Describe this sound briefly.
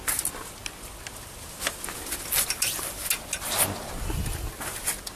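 Handling noise.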